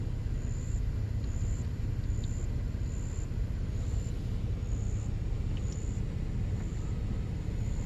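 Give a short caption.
Car engine running with a steady low rumble, heard from inside the car.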